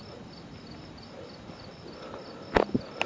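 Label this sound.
cricket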